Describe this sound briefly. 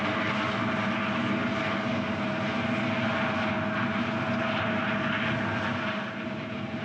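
Combine harvester running steadily while harvesting corn, with a constant whine over the machine noise.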